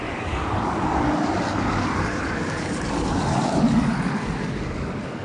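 Cars driving past on the road: tyre and engine noise swells and fades twice, once about a second in and again, loudest, about three and a half seconds in.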